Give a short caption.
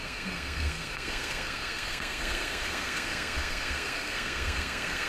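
Rushing whitewater of a river rapid splashing around an inflatable kayak, a steady hiss with irregular low thuds.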